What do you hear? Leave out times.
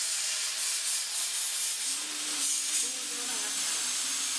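Fiber laser cutting machine cutting 8 mm carbon steel plate: a loud, steady hiss of the assist gas jet blowing through the burning cut.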